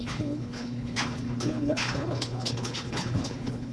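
A puppy whimpering in a few short, wavering high-pitched whines, over a steady low hum and a run of sharp clicks and knocks.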